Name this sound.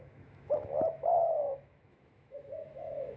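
spotted dove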